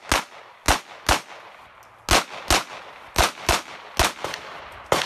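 Semi-automatic handgun fired in a string of about ten shots, mostly in quick pairs (double taps) with a second or so between pairs, each crack trailed by a short echo.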